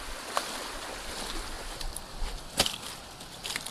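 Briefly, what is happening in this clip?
Small creek flowing, a steady rushing of water.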